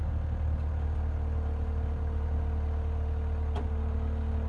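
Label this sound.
loader engine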